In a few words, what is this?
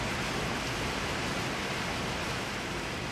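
rain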